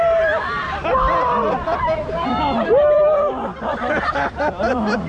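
Riders on a rapids raft ride shouting, whooping and laughing excitedly over the rush of water.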